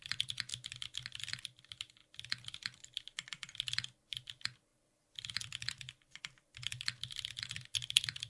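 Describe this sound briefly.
Continuous fast typing on a WilbaTech Salvation, a leaf-spring-mounted 60% custom mechanical keyboard with hand-lubed Black Cherry Pies linear switches, tuned Durock stabilizers and GMK keycaps.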